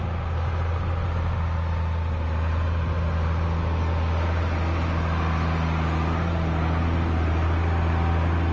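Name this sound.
truck engine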